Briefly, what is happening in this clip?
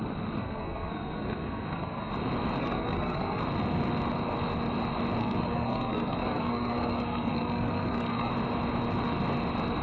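Small RC foam airplane's motor and propeller buzzing steadily at a few fixed pitches under a heavy rush of wind noise, picked up by a camera mounted on the plane.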